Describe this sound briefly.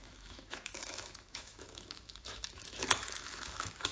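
Slime loaded with foam beads and plastic beads being squeezed and kneaded by hand: irregular bursts of crackling and crinkling with quieter stretches between.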